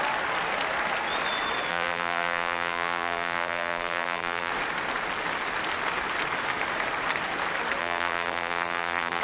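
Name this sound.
applause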